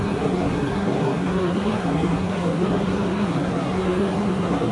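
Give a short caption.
Steady motor hum under a constant rushing noise, even and unchanging in pitch and level.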